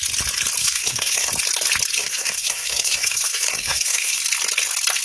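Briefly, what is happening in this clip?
Water welling up from the ground and bubbling through a muddy puddle, a steady gushing and gurgling.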